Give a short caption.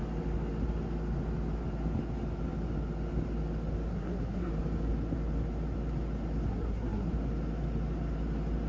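Tracked mini combine harvester's engine running steadily as the machine drives across the yard on its tracks.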